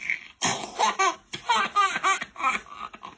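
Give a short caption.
A toddler laughing in several bouts, breathy giggles and pitched squeals.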